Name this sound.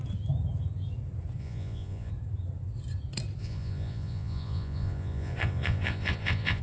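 mallet and chisel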